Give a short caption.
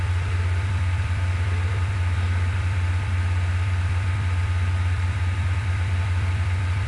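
A steady low hum with faint hiss, unchanging throughout.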